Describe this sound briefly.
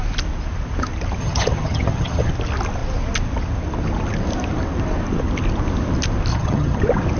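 A plastic sit-on-top kayak being paddled on calm water: paddle blades dipping and dripping, with many small irregular ticks and knocks of water and paddle against the hull over a steady low rumble.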